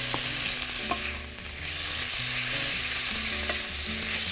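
Chicken strips sizzling in hot oil in a nonstick frying pan while being stirred with a wooden spatula, which knocks against the pan a few times. They are being sautéed before broth is added.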